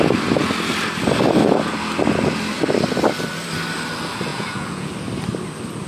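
Motor vehicle running on the road beside the pond, a faint steady hum that fades away after about four seconds. Irregular rustling over the first half.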